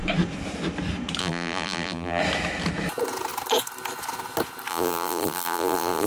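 Utility knife blade cutting and prying at the glued seam of a plastic battery pack case: irregular small clicks and scrapes, with a sharper click about three and a half seconds in.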